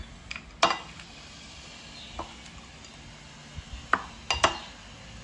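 Wooden spoon and fork tossing a shredded green papaya salad in a ceramic bowl, knocking against the bowl with about six sharp clacks. The loudest comes about half a second in, and three come close together near the end.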